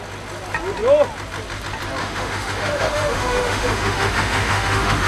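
Short, sharp shouts from the drivers urging on a pair of draft horses hauling a weighted load, with a steady pulsing mechanical rumble that grows louder from about halfway.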